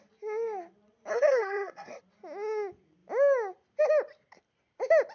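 Baby babbling and cooing: a string of about seven short, high, rising-and-falling vocal sounds, roughly one a second.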